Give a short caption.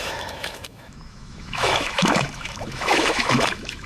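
Fishing magnet being hauled on a rope out of muddy canal water: water sloshing and splashing in repeated bursts.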